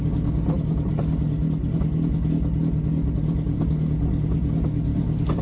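Suzuki Hayabusa inline-four motorcycle engine idling steadily in the car, with a few faint clicks as the electric shift solenoid steps the gearbox down from second into first.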